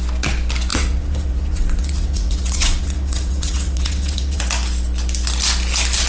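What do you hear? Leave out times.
Foil trading-card pack wrappers crinkling and tearing as packs are opened by hand, in irregular bursts, with sharp little clicks of cards being handled in between. A steady low hum runs underneath.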